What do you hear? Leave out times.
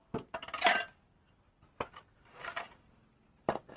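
Metal blade of a long-handled garden tool scraping and striking concrete and weedy ground in a series of separate strokes with short pauses between. The first strike rings briefly with a metallic clink.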